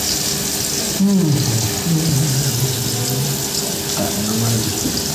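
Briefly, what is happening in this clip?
Green pepper strips frying in hot oil in an iron kadhai, a steady sizzle.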